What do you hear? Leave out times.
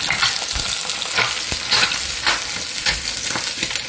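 Eggs frying in oil in a nonstick pan: a steady high sizzle with frequent sharp pops and crackles of spattering oil.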